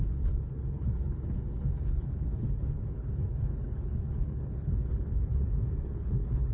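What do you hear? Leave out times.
Steady low rumble of tyre and engine noise inside a moving car's cabin, driving on a wet, snowy road.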